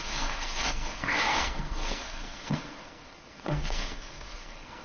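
Nylon shell fabric of a down quilt rustling as it is pressed and stuffed into a cardboard box, then two sharp knocks about a second apart.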